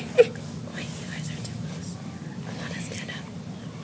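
Children whispering over a steady low room hum, with two short high vocal sounds from a child in the first half-second.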